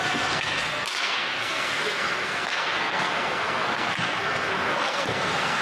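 Ice hockey play: a steady wash of skate blades and crowd noise, with scattered sharp clacks of sticks and puck.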